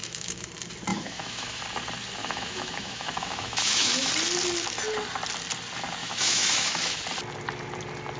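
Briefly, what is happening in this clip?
Kimchi stew bubbling and crackling at the boil in a ceramic pot on a gas burner.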